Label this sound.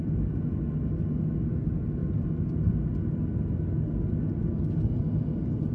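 airplane engine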